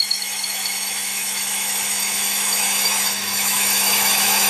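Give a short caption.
Wood lathe running while a long drill bit fed from the tailstock bores lengthwise into a spinning walnut log: a steady drilling noise over a constant low motor hum.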